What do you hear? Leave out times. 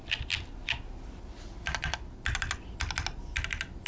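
Keys pressed on plateless Daji Seis Cero mechanical keyboards fitted with lubed Cherry MX Black and Gateron CJ linear switches.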